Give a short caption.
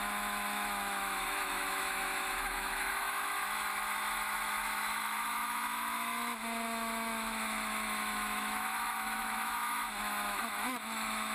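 Suzuki GSX-R1000 K5's inline-four engine running hard at high road speed, heard from on the bike under a steady rush of wind.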